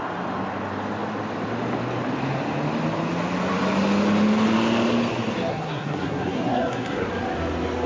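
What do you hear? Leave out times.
Street traffic: cars passing one after another, about five pass-bys that each swell up and fade.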